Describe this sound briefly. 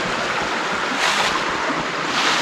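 Rushing water of the Sipsey Fork, a steady hiss with a few brief louder swells.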